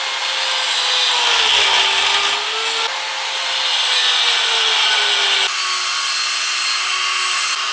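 An angle grinder cutting through a metal power steering pump mounting bracket held in a vise: a continuous hissing grind of the disc on metal over the motor's whine, which sags lower in pitch as the disc bites.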